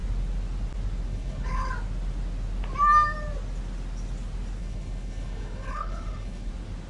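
Domestic cat meowing three times, drawn-out rising-then-falling meows that sound like "no", the middle one loudest. A steady low hum runs underneath.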